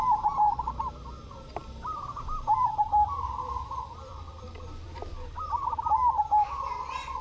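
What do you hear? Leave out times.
Zebra dove (perkutut) singing.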